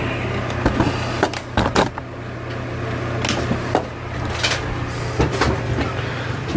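Sharp clicks and knocks from switches and wooden cabin fittings being handled, a cluster of them in the first two seconds and a heavier low knock near the end, over a steady low hum.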